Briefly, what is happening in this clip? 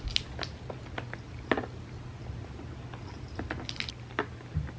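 Orange tabby cat chewing and crunching food off a tray, making irregular small crunches and clicks.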